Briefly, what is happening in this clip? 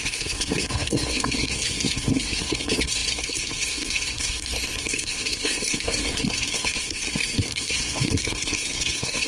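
Underwater ambience picked up by an action camera in its housing: a steady hiss with scattered sharp clicks and pops.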